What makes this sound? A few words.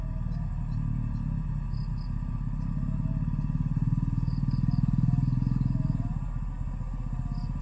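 rumble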